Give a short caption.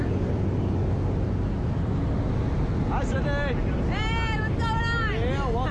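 Loud, steady drone of an aircraft engine and rushing air inside a skydiving jump plane's cabin.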